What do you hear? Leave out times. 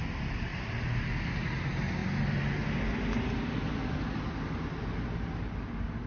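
Road traffic: a motor vehicle passing.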